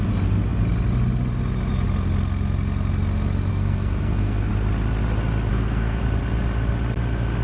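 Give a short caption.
Sport motorcycle's engine running steadily at low revs while the bike rolls slowly, heard close up from a camera mounted on the bike.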